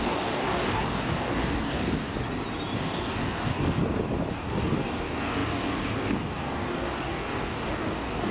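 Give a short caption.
Heavy vehicle running past amid steady traffic noise.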